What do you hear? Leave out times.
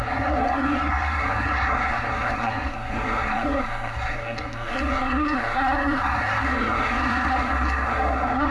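Renault Clio rally car's engine heard from inside the cabin at full stage pace, revving up and dropping back again and again as the driver shifts gears and lifts for corners.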